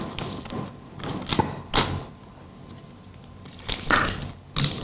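Trading cards being handled by hand: soft rustling of card stock, a sharp snap about two seconds in, and a louder cluster of scrapes and snaps near the end.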